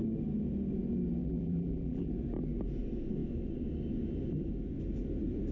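Inside the cab of an 81-740/741 Rusich metro train pulling into a station: the low hum of the traction drive falls slightly in pitch and fades about two seconds in, leaving a steady rumble of the wheels on the rails.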